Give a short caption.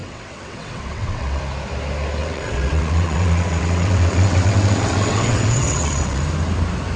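A vehicle horn sounds in heavy street traffic.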